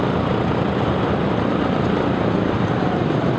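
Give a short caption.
Douglas DC-3's twin radial piston engines running steadily at low power, propellers turning.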